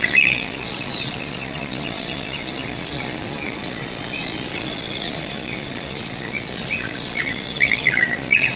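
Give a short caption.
Tropical outdoor ambience: insects chirring steadily.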